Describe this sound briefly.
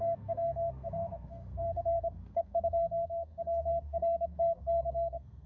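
Morse code (CW) signal received on a Malahit DSP2 shortwave receiver: a single tone keyed on and off in dots and dashes over low band noise, from an amateur station calling CQ.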